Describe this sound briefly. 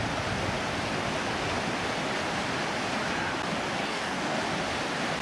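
River rapids, whitewater rushing over rocks in a steady, loud rush of water.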